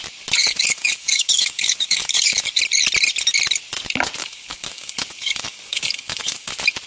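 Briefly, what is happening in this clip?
Click-type torque wrench ratcheting and clicking as the head-stud nuts on a small-block Ford cylinder head are tightened one after another: rapid, irregular metallic clicks throughout. Each sharper click of the wrench marks the set torque (the first 35 ft-lb step) being reached.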